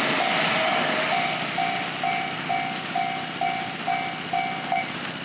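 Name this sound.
crossing bell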